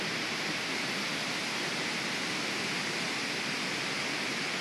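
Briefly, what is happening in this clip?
High waterfall crashing into the basin below: a dense, steady rush of falling water with no breaks.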